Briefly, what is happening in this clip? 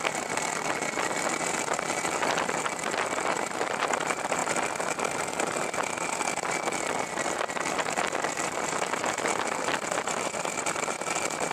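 Fox V4 ultralight aircraft's engine and propeller running steadily in cruise flight, a constant drone mixed with wind rush, with a thin steady whine above it.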